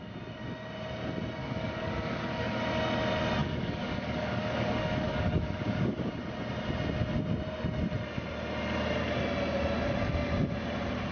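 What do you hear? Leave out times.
Mahindra 2815 HST compact tractor's three-cylinder diesel engine running steadily as the tractor drives about.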